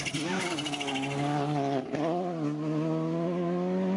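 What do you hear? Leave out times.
Skoda Fabia Rally2 rally cars with turbocharged 1.6-litre four-cylinder engines, driven flat out on a tarmac stage. The engine note climbs in pitch through each gear and drops back at every upshift, again and again.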